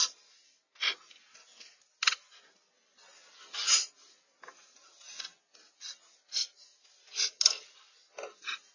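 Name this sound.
stone scraping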